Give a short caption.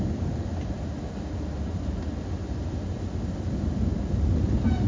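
Volvo coach travelling on the road, with a steady low engine drone and road noise.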